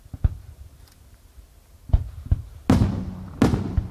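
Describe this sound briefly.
Japanese aerial firework shells bursting overhead.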